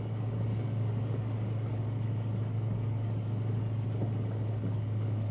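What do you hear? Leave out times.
Loaded dump truck's diesel engine running with a steady low drone, heard from inside the cab.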